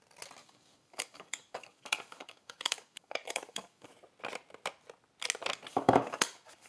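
Scissors snipping through a strip of lined notepaper in a string of short, quick cuts, then a handheld corner-rounder punch clicking as the paper's corners are rounded off. The loudest cluster of snaps comes a little past the middle.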